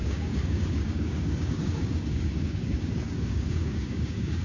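CSX freight train cars rolling past on the rails, a steady low rumble.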